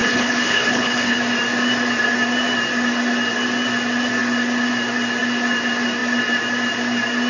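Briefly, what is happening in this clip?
Electric kitchen blender blending a liquid ice-pop mixture with pineapple flavour powder: after a couple of knocks.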